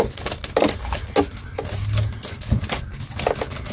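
Irregular light metallic clicks and clinks of a 12 mm universal-joint socket and extension being worked onto a bolt.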